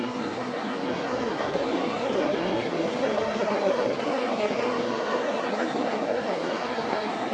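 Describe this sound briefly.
Steady city street noise of traffic passing on a multi-lane road.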